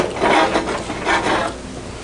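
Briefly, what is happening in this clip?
Plastic diffuser lens of a fluorescent light fixture being fitted into its metal housing: irregular clicks, knocks and scraping rubs as the panel is flexed and pressed into place.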